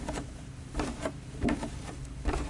Barefoot Walking Footsteps on Wood
Foley recording of a barefooted person walking on hardwood floors.
hardwood, barefeet, foot, bare-feet, barefoot, feet, step, creaky, walk, footsteps, foley, bare-foot, floor, squeaking, wood, steps